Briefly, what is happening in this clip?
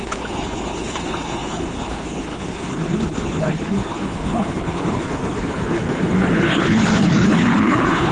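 Road traffic on a highway.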